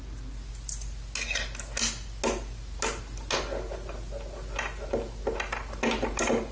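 Magnetic rods snapping onto steel balls and knocking against each other: a run of sharp metallic clicks at irregular spacing, starting about half a second in, with a cluster near the end.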